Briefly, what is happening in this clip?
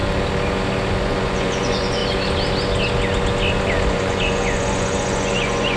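Van-mounted aerial work platform running with a steady machine hum as its boom holds the basket aloft.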